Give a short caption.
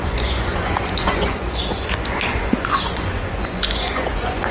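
Close mouth sounds of eating soft sweet yogurt off a plastic spoon: wet smacking and small clicks.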